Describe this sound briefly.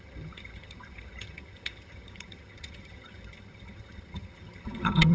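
Underwater sound picked up by a diver's camera.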